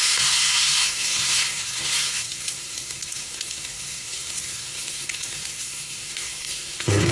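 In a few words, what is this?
frying food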